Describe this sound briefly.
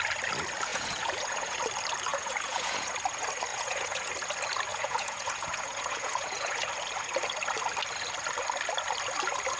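Shallow stream water trickling steadily over rocks.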